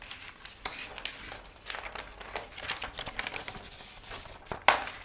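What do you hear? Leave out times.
Paper model-kit instruction manual rustling and crinkling as it is handled, flipped and unfolded.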